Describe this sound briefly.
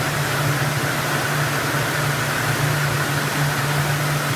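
Rows of yarn doubling machines running together on a mill floor: a steady hum with an even hiss over it, unchanging throughout.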